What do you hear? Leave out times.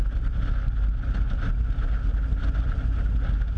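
Cruiser motorcycle riding at a steady speed, heard from a camera mounted on its handlebars: a loud, steady rush of wind buffeting and road noise over the engine.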